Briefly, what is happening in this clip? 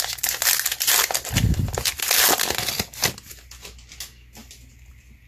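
The wrapper of a 2020 Bowman baseball card pack is torn open and crinkled by hand.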